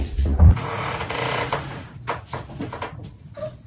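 A tall wardrobe being shifted by hand across a hardwood floor: a knock about half a second in, then a scraping slide and a few light knocks.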